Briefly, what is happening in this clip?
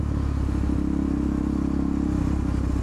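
KTM 390 Duke's single-cylinder engine running on the move.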